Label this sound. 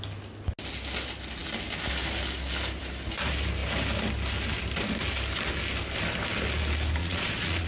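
wrapping paper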